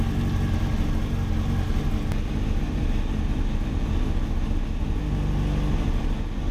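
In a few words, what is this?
motorcycle engine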